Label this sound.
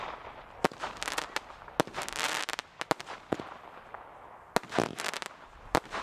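fireworks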